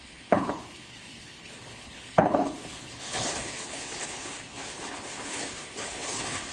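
Glass jars set down on a granite countertop, two sharp knocks about two seconds apart after a soft thud, then a thin plastic shopping bag crinkling and rustling as hands dig through it.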